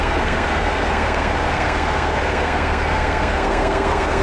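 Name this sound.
diesel railcar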